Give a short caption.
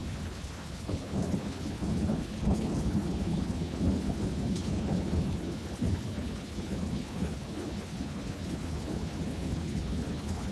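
Steady rain falling through trees, with thunder rolling.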